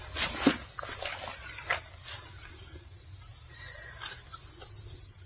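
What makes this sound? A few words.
handling noise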